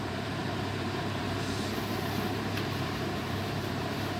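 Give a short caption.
Steady background hum and hiss.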